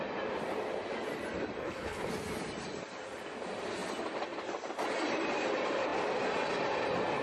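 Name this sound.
freight train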